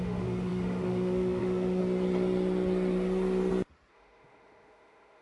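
Outboard motor running steadily with a boat under way, growing a little louder about halfway through, then cutting off abruptly, leaving only faint background sound.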